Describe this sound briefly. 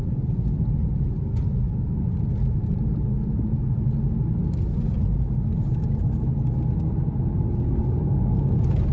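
Audi TT heard from inside the cabin, accelerating through the gears up to about 50 mph. Its engine and road noise make a steady low rumble, and the engine note rises as it pulls.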